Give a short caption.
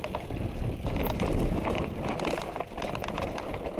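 Orbea mountain bike descending a rocky trail: tyres and bike clatter over the rocks in a constant, irregular stream of knocks and rattles, with a few louder strikes.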